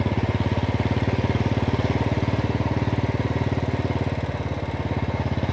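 Motorcycle engine running steadily while being ridden, with a rapid, even exhaust pulse. It eases off slightly about four and a half seconds in.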